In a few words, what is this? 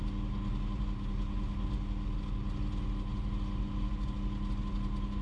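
helicopter turbine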